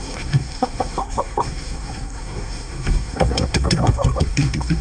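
Backyard ISA Brown hens clucking in short, soft calls. A busier stretch of calls mixed with quick sharp clicks comes in about halfway through.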